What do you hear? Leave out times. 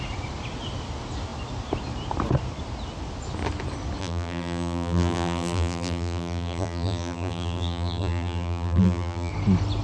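Riverside woodland ambience: songbirds chirping here and there over a steady background noise.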